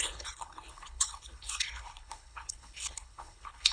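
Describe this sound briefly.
A baby macaque biting into and chewing ripe strawberries close up: a steady run of short, sharp bite and chewing sounds.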